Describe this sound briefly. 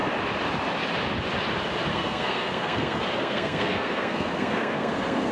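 Formation of RAF Hawk T1 jets with Adour turbofan engines flying past.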